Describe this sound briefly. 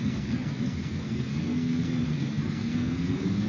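Car engines running and revving as cars drive through floodwater on a road, over a steady hiss of rain and water.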